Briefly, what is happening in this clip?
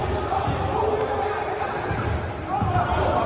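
Indoor basketball game echoing in a large gym: a ball bouncing on the hardwood, players' feet on the court, and indistinct voices calling out.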